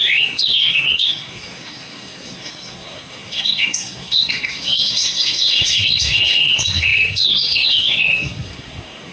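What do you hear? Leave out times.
Caged zebra finches and budgerigars chirping together: waves of many quick, high chirps, with quieter stretches between the waves.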